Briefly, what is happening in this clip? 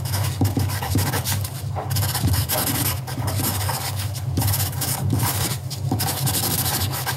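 Pencil writing on paper: irregular scratching strokes in short runs with brief pauses between them, over a steady low hum.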